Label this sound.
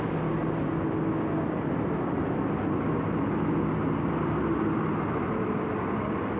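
bus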